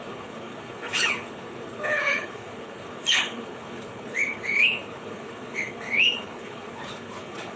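Alexandrine parakeets calling: a string of short, separate calls, some harsh squawks sweeping down in pitch and some whistled chirps rising in pitch, spaced about a second apart.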